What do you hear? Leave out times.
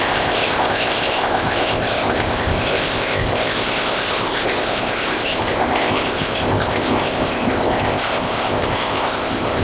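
Freight train's tank cars, hoppers and boxcars rolling past at speed. Steel wheels clatter over the rail joints in a steady, loud rush.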